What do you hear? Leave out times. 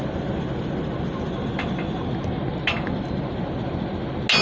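Hammer blows on a steel railway coupler while a locomotive is coupled to a wagon.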